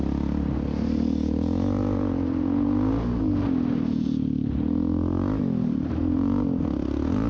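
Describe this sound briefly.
Yamaha Raptor 700R sport quad's single-cylinder four-stroke engine running hard on a trail ride, revs rising and falling with the throttle. Rocks and dirt clatter and scrape under the tyres and chassis over the rough ground.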